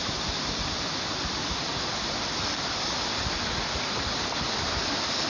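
Steady rush of a small stream's water flowing over rocks.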